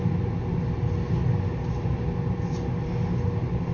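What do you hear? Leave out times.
A steady low rumble with a faint constant hum and a few soft ticks.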